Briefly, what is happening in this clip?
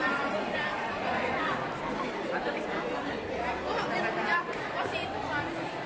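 Many students' voices chattering at once, overlapping, with no single voice standing out.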